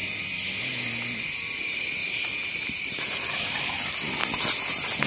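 Crickets chirring steadily in a night insect chorus, a high, even trill at two pitches. A few faint clicks come near the end.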